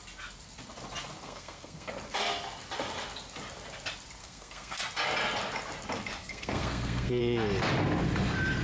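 Steel scaffolding pipes of a stage frame knocking and clanking as they are put up, with a few sharp metallic knocks. Voices take over in the last few seconds.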